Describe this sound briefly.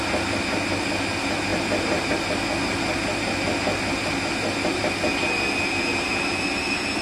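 Bosch Serie 4 front-load washing machine spinning: a steady rumble and a high motor whine.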